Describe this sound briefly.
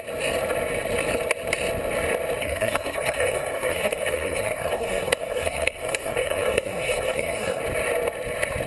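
Steady rushing noise of a BMX bike racing over a dirt track, heard from a camera mounted on the bike next to its tyre: the tyre rolling on dirt mixed with wind on the microphone.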